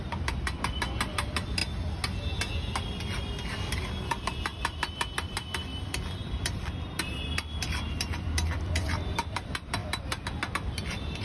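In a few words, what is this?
cooking utensil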